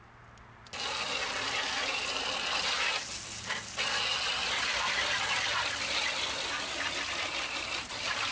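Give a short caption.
Garden hose spray nozzle jetting water onto a plastic tabletop to rinse it down, a steady hiss and spatter.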